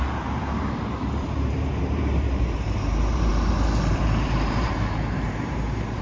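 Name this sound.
traffic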